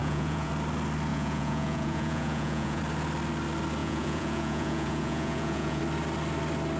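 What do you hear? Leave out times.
Kubota L5018 tractor's diesel engine running at a steady speed under load while driving a Maschio rotary tiller through flooded paddy mud.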